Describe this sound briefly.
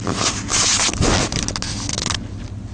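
Handling noise.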